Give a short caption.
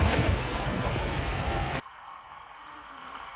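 Shallow seawater sloshing and splashing around the legs of someone wading.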